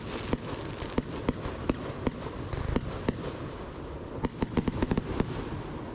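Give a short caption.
Consumer fireworks going off.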